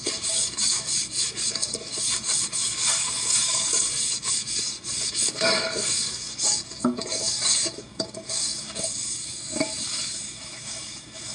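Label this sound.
sink tap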